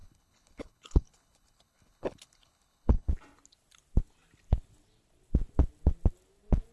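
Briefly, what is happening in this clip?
Chewing and biting sounds on a TV comedy soundtrack, picked up off the television's speaker.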